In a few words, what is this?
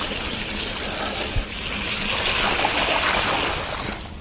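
bicycle tyres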